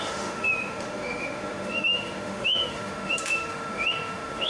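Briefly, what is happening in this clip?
Antique singing bird box.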